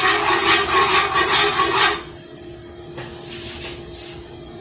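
Hot oil sizzling loudly in a frying pan as metal tongs work the food in it, dying down about two seconds in to a faint hiss. A steady low hum runs underneath.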